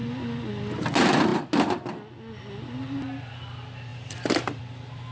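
Plastic wrestling action figures clacking and knocking together. There is a loud knock about a second in, a smaller one just after, and another near the end, over a person humming softly.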